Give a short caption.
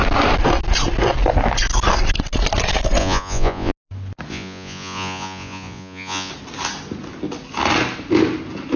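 Ice being crunched while eaten. First comes loud, dense crunching of shaved ice taken from a clear balloon-ice ball.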